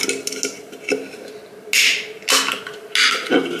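Aluminium soft-drink can of carbonated Fanta Orange Zero opened by its pull tab: light clicks of fingernails and tab, then a short sharp crack and hiss of the can venting about two seconds in, followed by a couple more clicks.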